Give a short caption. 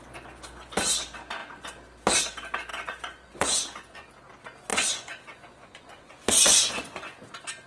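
Boxing-gloved punches landing on a hanging heavy bag, with the bag's chain and hook clinking at the hits.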